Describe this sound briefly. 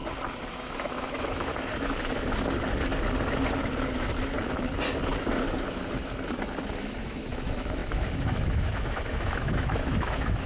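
Wind rushing over an action camera's microphone while a Yeti SB165 mountain bike rolls down a rocky gravel singletrack, its tyres crunching and its frame and parts rattling with frequent knocks over stones.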